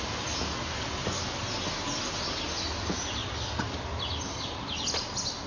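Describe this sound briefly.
Small birds chirping: many short, high chirps repeating throughout, faint, over a steady low background noise.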